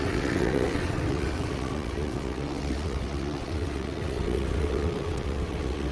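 Street traffic: a motor vehicle's engine running with a steady low hum.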